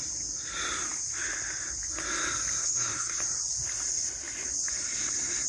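Insect chorus: a steady, high-pitched drone that never lets up, over a low rumble.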